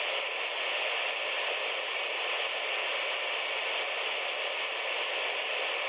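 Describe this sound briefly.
CB radio receiver tuned to 27.185 MHz (channel 19), putting out steady static hiss with no station coming through.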